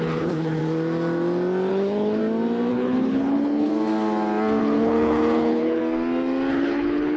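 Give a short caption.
Racing motorcycle engines at high revs, the pitch climbing through each gear and dropping sharply at the gear changes, several times.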